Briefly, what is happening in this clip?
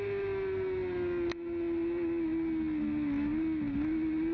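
Kawasaki ZX-6R 636 inline-four race engine revved up and down in quick repeated blips.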